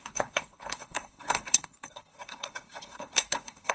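Ratcheting wrench clicking in quick, uneven runs as it is worked back and forth on a seized nut that has been heated to free it, with a short pause about halfway.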